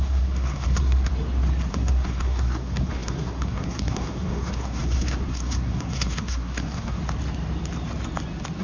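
A guinea pig chewing and tearing crisp leafy greens: many small, irregular, faint crunching clicks, over a low steady hum.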